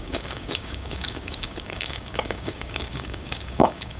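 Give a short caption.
Close-miked chewing of food with the mouth closed: many short clicks and crackles.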